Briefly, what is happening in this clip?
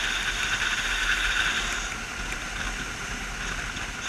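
Wind rushing over the microphone of a camera riding a fast downhill longboard run, with road roar under it, swelling and easing with speed.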